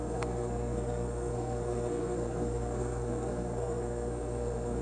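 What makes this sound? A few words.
machine hum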